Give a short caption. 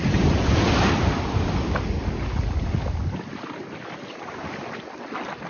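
Sea water washing and lapping at the shore.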